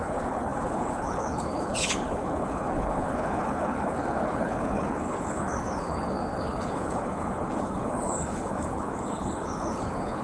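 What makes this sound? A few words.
pigeon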